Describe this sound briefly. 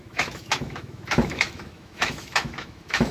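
Wooden handloom in use.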